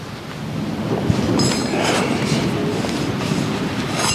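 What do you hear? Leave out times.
Communion vessels being cleaned at the altar after communion: a steady rustling and rubbing.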